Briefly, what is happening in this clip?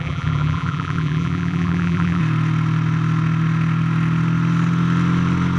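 Onboard sound of a Triumph motorcycle's engine running at road speed with wind noise.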